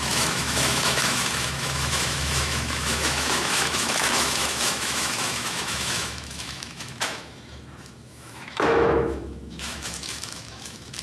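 Plastic packaging rustling and crinkling as it is handled, with one sharp knock about eight and a half seconds in that rings briefly and is the loudest sound.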